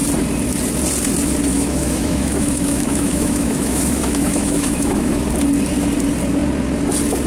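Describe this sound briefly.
Hyundai hydraulic excavator running steadily while working its arm and bucket, heard from the cab: a constant engine drone with a high hiss that swells and fades at times.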